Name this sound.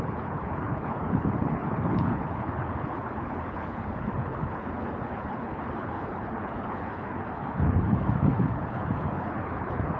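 wind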